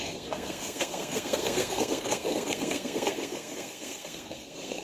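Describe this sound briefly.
Snowboard edges scraping and sliding over snow at speed.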